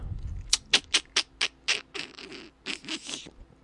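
A quick run of about seven light, sharp clicks over a little more than a second, then fainter rustling and ticking.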